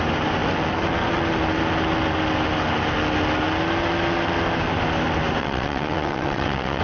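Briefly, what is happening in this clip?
Paramotor trike's engine and propeller running steadily in flight, the pitch drifting up and down slightly with the throttle.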